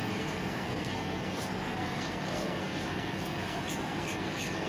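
Steady noise of road traffic with a low engine hum.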